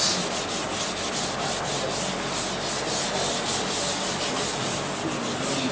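A felt chalkboard duster rubbed back and forth over a chalkboard, erasing chalk writing in quick, even strokes, about three to four a second, thinning out near the end.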